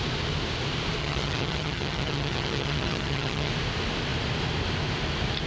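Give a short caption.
Loud, steady rushing noise aboard a moving Nile cruise ship: water rushing along the hull and wind passing, over a low rumble.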